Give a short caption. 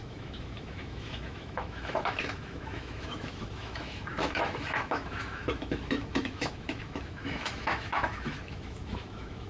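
Dry-erase marker scratching on paper with the sheets rustling.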